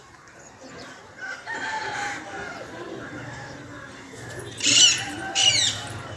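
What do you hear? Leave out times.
Parrot giving short, shrill screeching calls in pairs.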